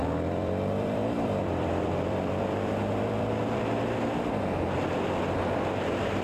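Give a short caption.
Motorcycle engine under hard acceleration, heard onboard during a drag-strip run.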